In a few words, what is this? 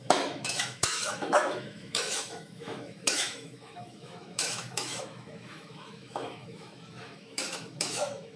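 spatula and pan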